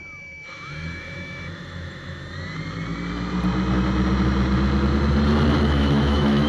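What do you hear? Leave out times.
DJI F450 quadcopter's motors and propellers spinning up on the ground.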